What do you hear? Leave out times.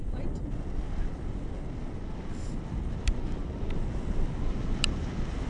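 Wind rushing over the camera microphone in paragliding flight, a loud, steady low rumble.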